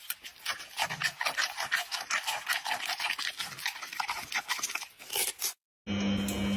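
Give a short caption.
Giant panda chewing raw pumpkin: a long run of quick, crisp crunching bites with short pauses.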